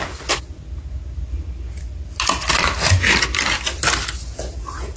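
A short run of light clicks and taps from a utensil knocking against a plate while Greek yogurt is spooned onto raw lamb chops, coming about two and a half seconds in.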